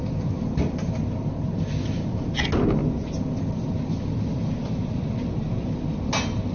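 One loud, sharp knock about two and a half seconds in, as of something set down hard in the kitchen, with two lighter clicks before and after it, over a steady low hum.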